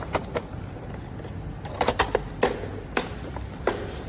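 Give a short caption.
Irregular clicks and taps of hands handling a projector's plastic chassis, fans and wiring as it is taken apart.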